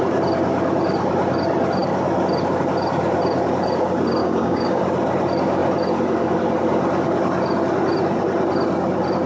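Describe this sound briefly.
2008 Ford F250's 6.8-litre Triton V10 idling steadily from the exhaust, still cold from an overnight sit.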